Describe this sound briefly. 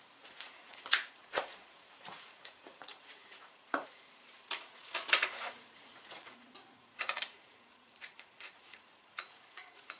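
Irregular clicks, knocks and light rattles of a road bike's front wheel being handled and fitted into the fork, with hands working at the hub and quick-release skewer. A few louder knocks stand out among the lighter clicks.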